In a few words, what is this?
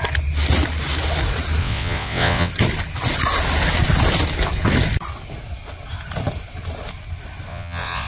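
outdoor ambience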